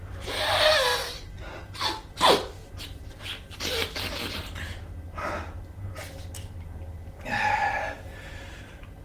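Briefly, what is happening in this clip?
A man sniffing hard through his nose several times in short bursts.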